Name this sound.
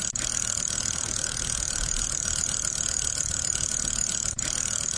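fidget spinner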